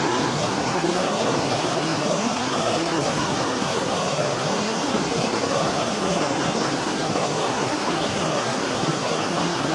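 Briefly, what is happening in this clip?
Rocky mountain stream running over stones: a steady, even rush of water.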